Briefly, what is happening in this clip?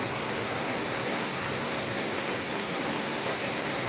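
Small forest stream rushing and splashing over rocks in little cascades.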